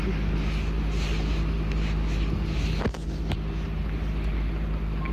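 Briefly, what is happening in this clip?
A steady low mechanical hum.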